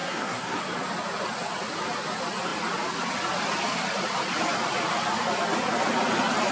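Steady rushing background noise with no distinct calls, knocks or other events.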